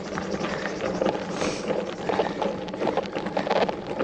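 Bicycle riding uphill on a rough track: the tyres crunch and crackle irregularly over the ground.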